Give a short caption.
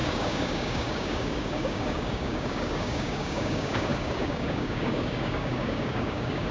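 Hunslet 0-6-0 saddle-tank steam locomotive and its train running steadily along the track: a continuous rumble of wheels on rail with wind on the microphone, and a few faint clicks.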